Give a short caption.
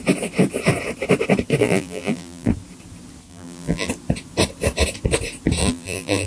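Pentel PG5 mechanical pencil with a mumpingo (African blackwood) wood barrel writing Korean script on lined paper. The lead makes quick, scratchy strokes.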